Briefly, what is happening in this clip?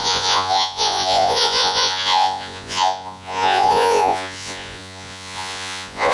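A baby laughing in repeated bouts of belly laughter.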